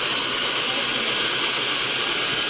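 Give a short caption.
Xiaomi Mi Robot Vacuum-Mop 2 Pro running as it cleans a wooden floor: a steady, fairly faint hiss.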